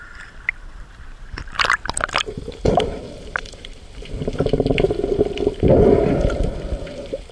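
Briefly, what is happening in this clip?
Muffled water sloshing and gurgling around a camera in the sea, picked up partly underwater, coming in several low surges.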